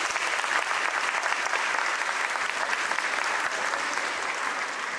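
Audience applauding, made of many separate hand claps, dying away near the end.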